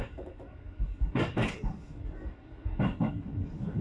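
A JR West Nara Line train running over jointed track: the wheels click over the rail joints in pairs of sharp knocks, a pair roughly every one and a half seconds, over a low running rumble.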